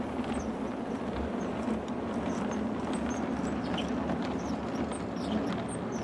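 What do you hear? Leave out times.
An O scale model train running on two-rail track: a steady electric motor and gear hum with wheels clicking over the rails.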